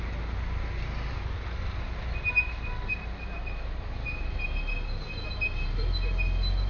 Fangbang Road, Shanghai - Walking through the old neighborhoods
Walking through the old neighborhoods, Market, Fair, The crowd gathered on the street, Voice chat, Traffic Sound, Binaural recording, Zoom H6+ Soundman OKM II